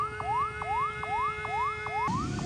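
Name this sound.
warning siren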